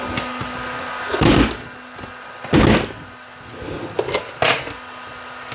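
Hollow thuds from a plastic battery case being tipped and knocked against a workbench, two loud ones about a second and a half and two and a half seconds in, then a few lighter knocks. The glued-in lithium cell pack inside is held by strong adhesive and does not come loose.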